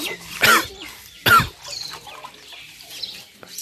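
A chicken squawking twice, loud and short, about a second apart, with faint bird chirps later.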